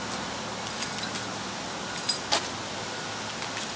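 Light metallic jingling and clinking from a walking dog's collar and leash hardware: a few scattered clinks, the loudest a pair about two and a half seconds in, over a steady low hum.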